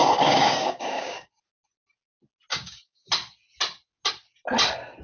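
A person blowing a runny, allergy-stuffed nose into a tissue: one long, loud blow, then after a pause a run of short, sharp bursts through the nose.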